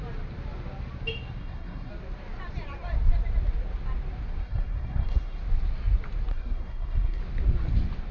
Guolian Rd., Hualien City - Outside the station
Tourist, Traffic Sound, Train sounds, out of the station, Binaural recordings, Zoom H4n+ Soundman OKM II